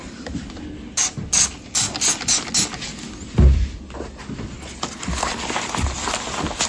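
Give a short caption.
Hand scrubbing and wiping a clear plastic stroller canopy window with a Magic Eraser sponge and paper towel: a steady scratchy rubbing with crinkling of the thin plastic.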